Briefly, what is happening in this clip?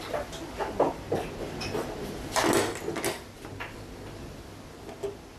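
Rusty steel hacksaw frame and blade clattering and clinking against a wooden workbench as they are set down and handled, with several sharp knocks.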